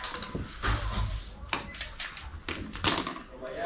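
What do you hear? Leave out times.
Scattered light clicks and taps of a wall power outlet.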